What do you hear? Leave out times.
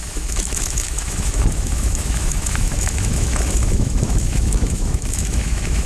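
Hardtail mountain bike riding over gravel singletrack: tyres crunching on loose grit and stones, the bike rattling with many small clicks, under a steady low rumble of wind on the camera's microphone.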